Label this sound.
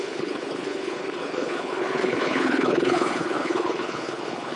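vehicle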